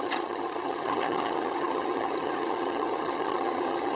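Scania-Vabis L36 truck's diesel engine idling steadily, with one short click about a third of a second in.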